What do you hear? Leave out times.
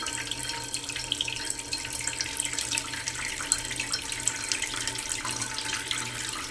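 Tap water running slowly into a cooking pot in a sink: a steady splashing stream.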